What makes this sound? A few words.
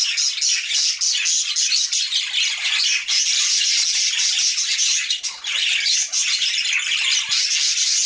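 budgie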